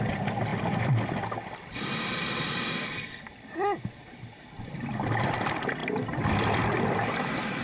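Scuba diver breathing through a regulator underwater: a bubbling rush of exhaled air, a hissing inhale, then a short rising-and-falling squeak from the regulator and another long bubbling exhale.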